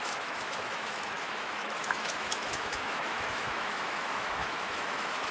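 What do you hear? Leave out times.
Steady rushing of a small brook, with a few sharp dry crackles of birch bark and twigs being handled as kindling.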